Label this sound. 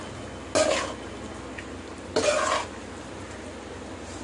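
spoon in pan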